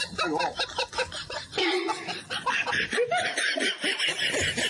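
A chicken clucking and squawking in short, sharp calls as it is handled and lifted off its nest.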